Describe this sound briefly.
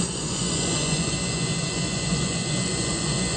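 Small liquid-circulation pump and benchtop ultrasonic cleaner running together: a steady mechanical hiss over a pulsing low hum.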